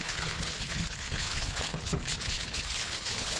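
Thin plastic liner crackling as it is peeled off a sheet of wet window tint film, with a hand spray bottle spritzing soapy water onto the film. The sound is an even, rain-like crackle and hiss with scattered small ticks.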